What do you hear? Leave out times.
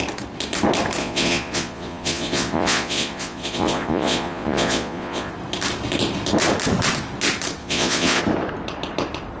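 Ground firework fountain spraying sparks, with a dense, irregular crackle of sharp pops over a hiss.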